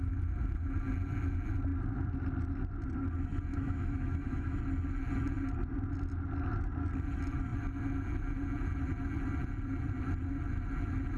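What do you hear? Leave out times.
Steady wind buffeting and tyre rumble picked up by a rear-facing action camera mounted on a road bike rolling along an asphalt road, with a faint high hiss that comes and goes.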